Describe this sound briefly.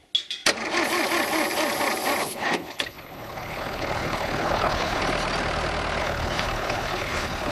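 Diesel engine running steadily while a tractor tows a cold ARO 244D through snow to start it, the engine sound slowly fading.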